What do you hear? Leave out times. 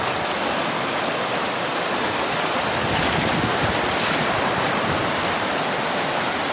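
Fast, turbulent mountain river running over rapids: a steady rushing of whitewater.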